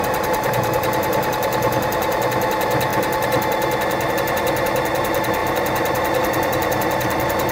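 Bernette b05 Academy mechanical sewing machine running at a steady speed, sewing an overcast stretch stitch: a constant motor hum with a fast, even rhythm of needle strokes.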